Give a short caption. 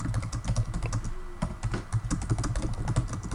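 Typing on a computer keyboard: a fast, irregular run of faint keystrokes.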